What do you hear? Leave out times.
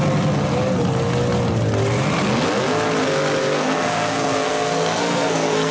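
Procharged Chevy Nova drag car's engine revving hard at the starting line, its pitch rising and dipping again and again.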